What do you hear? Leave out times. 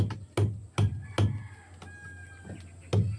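Hammer striking a chisel into a wooden plank in a few spaced blows.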